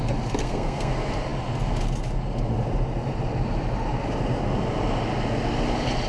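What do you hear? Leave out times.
Mercedes-Benz CLA250 heard from inside the cabin while driving: a steady low rumble of its turbocharged four-cylinder engine and tyres on the road, with no sharp events.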